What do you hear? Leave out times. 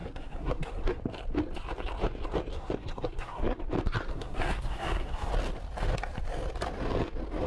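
Close-miked chewing of powdery refrozen ice: a continuous run of rapid crisp crunches.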